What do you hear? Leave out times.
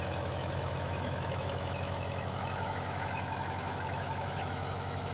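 Belarus tractor's diesel engine running steadily with a low, even throb while its hydraulics raise a loaded tipping trailer's bed.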